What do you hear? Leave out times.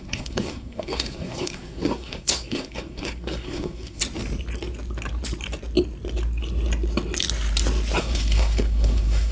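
Close-up eating sounds: crisp bites and chewing of fried chicken spring rolls (lumpiang shanghai).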